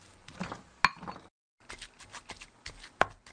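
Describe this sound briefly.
Wooden pestle grinding raw white fish into paste in a ridged ceramic suribachi: a fast, steady run of scraping and clicking strokes.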